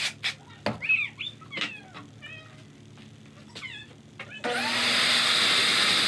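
A few light knocks and short high squeaks, then a shop vacuum hooked to a pocket-hole jig's dust port switches on about three-quarters of the way in and runs with a steady rushing hiss and a low hum.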